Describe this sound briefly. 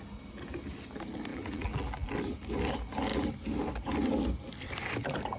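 Small die-cast toy car's wheels rolling and scraping back and forth through wet paint on paper, in several short strokes.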